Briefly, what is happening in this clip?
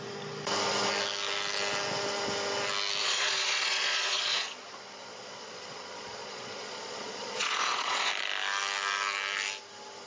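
Stationary woodworking machines, a table saw and a jointer/planer, cutting boards in a series of passes.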